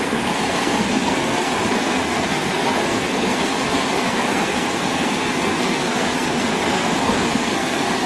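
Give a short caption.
Steady rush of flowing water, where a small inflow churns into the creek, with no break or change.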